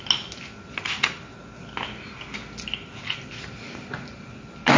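Scattered light clicks and rustles of a cat and a hand moving about on a cluttered tabletop, ending with a loud, short rustling knock near the end.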